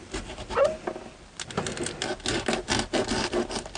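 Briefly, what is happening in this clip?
Kitchen knife cutting the core out of a boiled, softened cabbage half on a cutting board.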